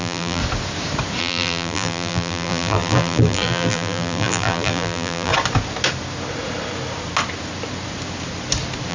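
Plastic pry tool clicking and tapping against a laptop's plastic base while working under a rubber foot strip: a dozen or so sharp, irregular clicks, the loudest about three and a half seconds in.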